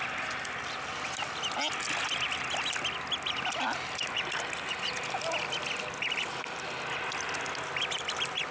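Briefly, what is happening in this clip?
Three-week-old ducklings peeping continuously as they peck at scattered rice, with a few louder duck calls now and then.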